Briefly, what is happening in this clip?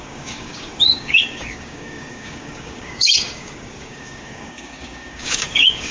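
Caged pet birds, budgies and cockatiels among them, giving a few scattered chirps and short calls.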